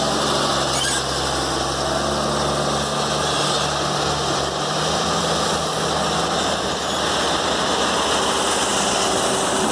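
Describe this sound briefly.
Mercedes-Benz L-1620 truck's six-cylinder diesel engine pulling away under a heavy load and driving off. The engine runs steadily throughout.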